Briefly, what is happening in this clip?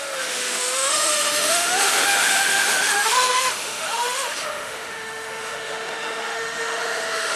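Pro Boat Blackjack RC catamaran's brushless electric motor whining as the boat runs at speed across the water, over a hiss of spray.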